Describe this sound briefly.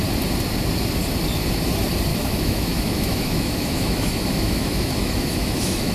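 Steady cabin noise of an Airbus A320neo airliner in flight on approach, heard from a seat over the wing: a constant engine and airflow rush with a thin, steady high whine above it.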